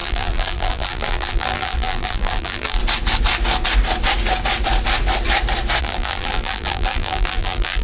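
Pepper mill being twisted, grinding pepper in a rapid, even run of rasping strokes, about six a second.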